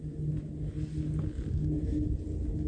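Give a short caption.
A low, steady mechanical hum with an uneven rumble beneath it.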